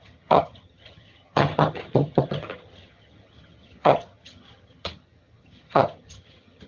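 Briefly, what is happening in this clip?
Sharp wooden knocks off the blade of a Mongoose MSD-shape leather cricket bat as it is tested for its ping.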